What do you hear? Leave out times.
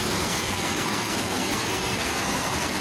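Waterfall splashing into a pool: a steady, even rush of water.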